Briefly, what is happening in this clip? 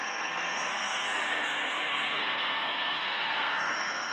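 A 1960s Marelli three-phase 400 V induction motor running free with nothing on its shaft: a steady whir with a constant whine.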